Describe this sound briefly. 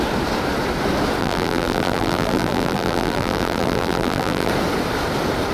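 Steady rush of churning white water in a fast river current.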